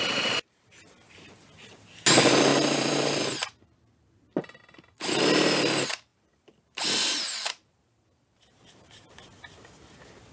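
Cordless drill drilling holes through a steel angle-iron plate and its plastic facing, in four short runs, the motor's whine rising in pitch as it spins up, with near silence between the runs. A few faint ticks near the end.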